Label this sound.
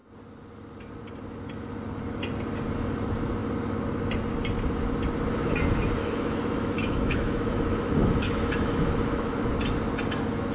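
machinery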